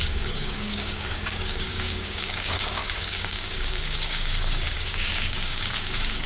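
Chopped broad beans (avarakkai) frying in oil with onions in a metal pan: a steady sizzle with a few faint clicks, over a low hum.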